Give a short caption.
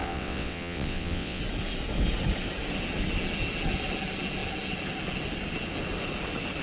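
Mountain bike descending a dirt trail.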